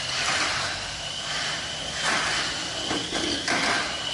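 Tamiya Sunny Shuttle mini 4WD with its stock motor running laps on a plastic track: a steady high motor-and-gear whine over the rattle of the car in the lanes, with a few sharp plastic clacks.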